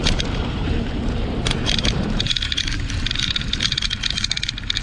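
Bicycle riding along a gravel road: steady tyre rumble and wind on the microphone, with rapid clicking and rattling from about halfway.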